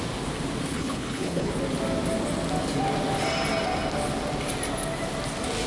Westminster Abbey - Chapter House. - Chapter House, Westminster Abbey
Includes a lovely few moments near the end. A group of small boys, one of whom has hiccups, start giggling due to the noise their friend is making in this otherwise quiet place. A lovely addition.